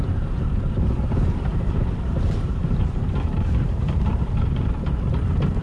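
Motorboat under way: a steady low rumble of motor and wind buffeting the microphone.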